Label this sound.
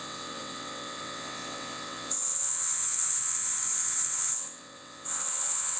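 bench grinder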